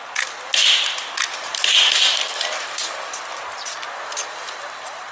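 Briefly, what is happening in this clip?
Airsoft guns firing scattered single shots, sharp cracks, some with a short ring.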